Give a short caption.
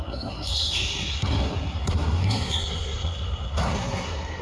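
A basketball bouncing on a hardwood gym floor in irregular single bounces, each with a short echo off the hall.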